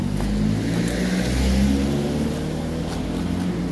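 A car driving past on the road, its engine note and tyre noise swelling to a peak about halfway through and then easing off.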